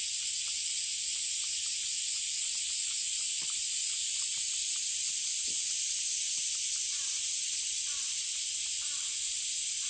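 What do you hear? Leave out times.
Steady, high-pitched chorus of summer cicadas, a dense buzzing hiss with a fine pulsing texture, with faint scattered clicks beneath it.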